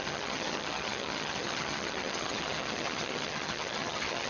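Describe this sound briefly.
Steady rush of fast-flowing water.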